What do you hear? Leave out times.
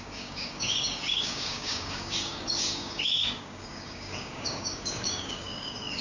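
A flock of canaries in a wire cage calling with many short chirps and tweets, overlapping one another, with a few brief wing flutters and taps against the cage.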